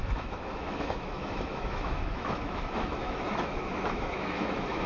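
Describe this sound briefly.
Steam-hauled train of passenger coaches rolling past close by behind a GWR 2-8-0 tank engine. The wheels clatter and click over the rail joints.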